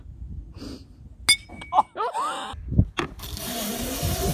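A sharp crack about one and a half seconds in, a bat hitting a ball, followed by a short cry. From about three and a half seconds, a steady rushing hiss with a slowly rising whine: a zipline trolley running along its steel cable, speeding up.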